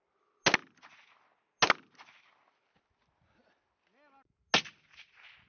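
Three single gunshots on an open range, each followed by a short echo: the first about half a second in, the next a second later, and the last near the end.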